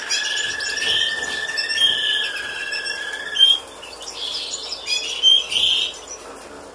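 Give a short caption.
European goldfinches in a cage chirping and twittering.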